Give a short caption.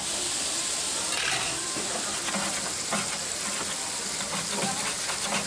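Blocks of margarine melting and sizzling in a hot griddle tray of foaming fat: a steady hiss with dense popping and crackling.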